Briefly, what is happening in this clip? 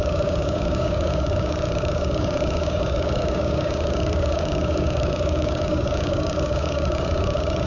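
Motorcycle engine idling steadily at a standstill, with an even pitch that does not rise or fall.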